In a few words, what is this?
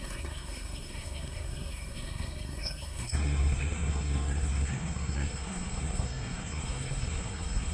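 bird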